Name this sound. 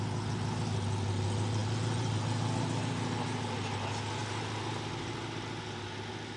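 car engine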